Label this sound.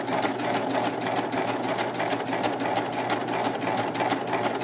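serger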